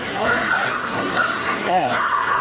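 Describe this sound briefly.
Sharp, sudden swishes and slaps of a wushu sword routine, a few separate strokes, over a steady bed of crowd chatter in a large gym hall.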